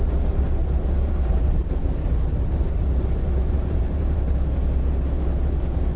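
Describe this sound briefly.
Semi truck's diesel engine running steadily at highway speed, heard inside the cab as a loud low drone mixed with road noise.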